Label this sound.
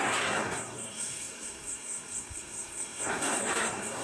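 cricket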